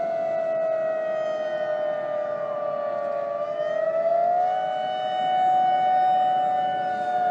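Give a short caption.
Civil defense siren wailing as an earthquake alarm in a mock emergency alert broadcast.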